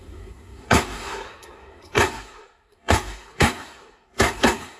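Six pistol shots fired as three pairs, each pair quicker than the last: about a second and a quarter apart, then half a second, then a quarter second. This is a 'slow to fast, small to large' drill.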